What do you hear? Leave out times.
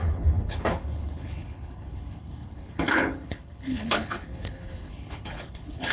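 Irregular metallic clinks, clanks and knocks of metal parts and tools being handled, some ringing briefly.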